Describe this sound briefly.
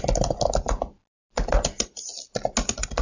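Typing on a computer keyboard.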